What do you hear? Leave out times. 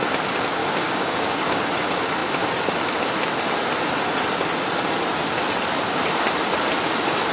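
Steady rain, an even hiss of falling drops that does not change.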